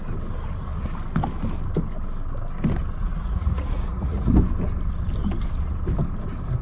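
Steady wind and water noise on a small fishing boat, with a sharp knock right at the start and a few lighter clicks and knocks after it.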